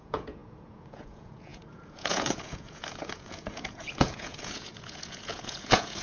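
Plastic shrink wrap crinkling and tearing as it is pulled off a Panini Prestige Mega Box of trading cards. The crackling starts about two seconds in and goes on, with a few sharp snaps.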